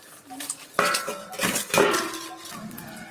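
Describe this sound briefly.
Stainless-steel plates and bowls clattering against each other.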